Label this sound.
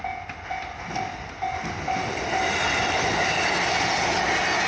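train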